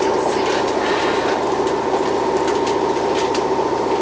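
Kobe Electric Railway 5000 series train standing at a station with its on-board equipment running: a steady hum with a rapid, even low throb, typical of its air compressor.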